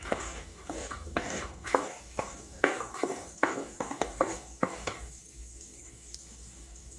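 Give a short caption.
Chopped onion scraped off a plastic cutting board with a wooden spoon into hot oil in a pressure cooker.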